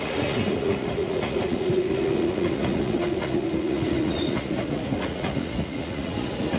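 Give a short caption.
Long container freight train rolling past, its wagon wheels clacking steadily over rail joints.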